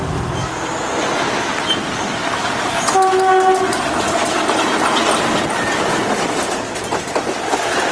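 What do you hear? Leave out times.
Metre-gauge passenger train hauled by a GE U12C diesel locomotive.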